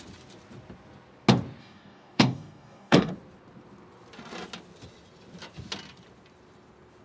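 Three loud thumps less than a second apart on a boat's aluminum diamond-plate deck as a freshly landed coho salmon flops in the landing net, followed by a few softer knocks.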